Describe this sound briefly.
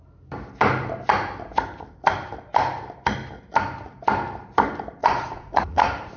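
Pestle pounding garlic, ginger and dried red chillies in a kundi mortar.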